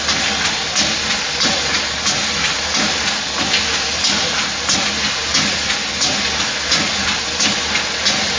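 Footsteps landing on a walking pad's moving belt at an even walking pace, about three steps every two seconds, over the steady hum of the treadmill's motor and belt.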